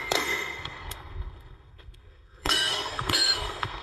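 Pistol shots striking steel plate targets: three sharp shots, the first just after the start and two more a little over half a second apart about two and a half seconds later. Each is followed by a metallic ring from the steel that fades over about a second.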